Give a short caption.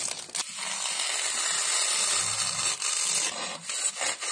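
Crinkling plastic bag being pulled open around a pack of foam sponges.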